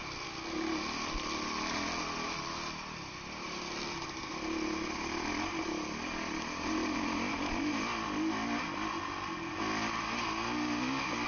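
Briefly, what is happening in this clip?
Honda CRF 450R dirt bike's single-cylinder four-stroke engine being ridden, its revs rising and falling continually with the throttle.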